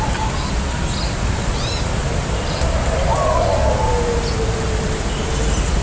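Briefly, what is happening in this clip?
Outdoor ambience of birds calling: short high chirps and repeated mid-pitched calls, with two long drawn-out calls that rise and fall, over a steady low rumble.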